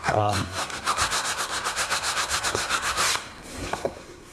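Oak being hand-sanded with sandpaper on a cork block, in quick, short, even back-and-forth strokes that stop a little over three seconds in.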